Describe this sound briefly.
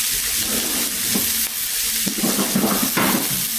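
Chopped onion sizzling as it fries in vegetable oil in a pan, a steady hiss with a few short louder sounds in between.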